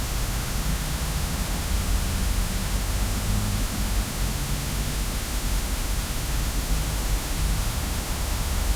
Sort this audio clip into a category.
Soundscapes > Nature